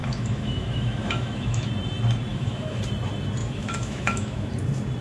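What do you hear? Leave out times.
Oil heating in a wok on a gas stove, with faint scattered ticks and crackles over a low steady hum.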